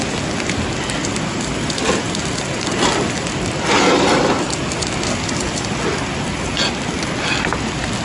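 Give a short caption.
Steady rush of a river flowing.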